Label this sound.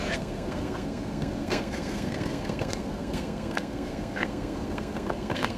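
packaging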